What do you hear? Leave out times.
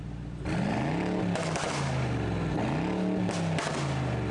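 Mercedes-AMG G63's twin-turbo V8 through a Fi Exhaust valvetronic system with catless downpipes.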